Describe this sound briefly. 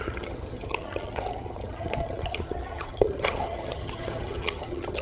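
Close-miked eating of pav bhaji, soft bread rolls with mashed vegetable curry: biting and chewing with many short, wet mouth clicks and smacks.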